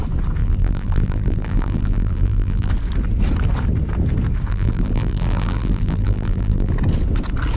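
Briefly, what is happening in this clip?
Heavy wind rumble on a mountain bike's camera microphone while riding down a loose rocky trail, with the tyres crunching over rocks and the bike rattling throughout.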